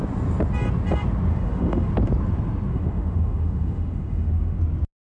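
Highway traffic with a heavy, loud rumble of passing vehicles, and a vehicle horn tooting briefly about half a second in. The sound cuts off abruptly about four and a half seconds in.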